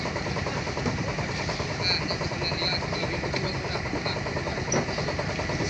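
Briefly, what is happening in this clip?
Engine idling steadily with a fast, even low throb.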